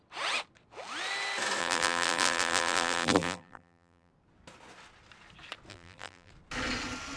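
Bosch cordless drill. After a couple of short trigger blips, the motor spins up to a steady whine for about two seconds and stops. Near the end it runs again as the bit bores through the steel Unistrut channel.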